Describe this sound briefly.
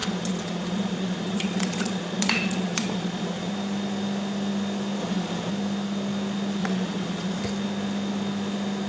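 Close-up eating sounds of a person eating glazed chicken with her fingers: wet chewing, lip smacks and a few light clicks.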